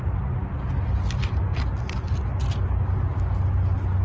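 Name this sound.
paper packet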